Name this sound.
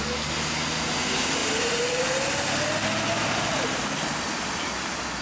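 radio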